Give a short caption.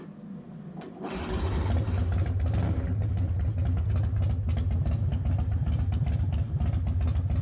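2005 Big Dog Ridgeback chopper's air-cooled V-twin started on the electric starter: a couple of clicks.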